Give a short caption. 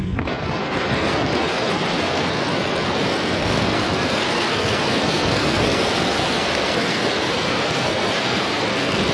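Wind rushing in through the open windows of a moving car and buffeting the microphone: a loud, steady roar.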